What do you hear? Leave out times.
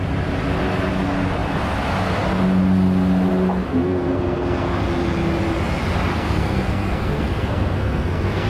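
Jet engines of a Boeing 737 airliner running at high power as it rolls along the runway.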